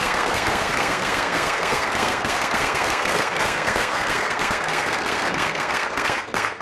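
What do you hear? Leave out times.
Audience applauding.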